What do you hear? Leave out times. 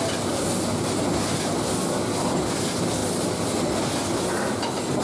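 OPEM Compacta Colibri packaging machine running: a steady mechanical clatter.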